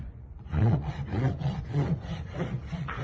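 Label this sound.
hoof rasp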